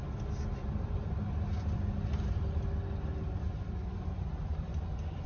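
Coach bus engine running, heard from inside the passenger cabin as a steady low rumble with a faint hum over it.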